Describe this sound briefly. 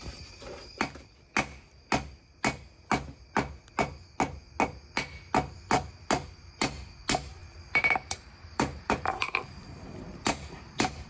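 Hand hammer striking hot leaf-spring steel on an anvil, drawing out a knife blade.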